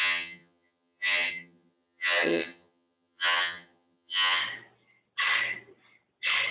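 A woman breathing out hard, seven short exhalations about one a second, one with each knee drive of a plank-position core exercise.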